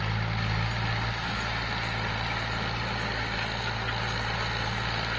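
Al-Ghazi farm tractor's diesel engine running steadily under load as it pulls a disc plough through dry soil.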